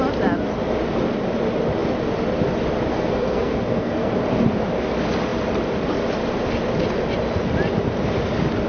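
Boat engine idling steadily, under wind noise on the microphone and the wash of choppy sea water.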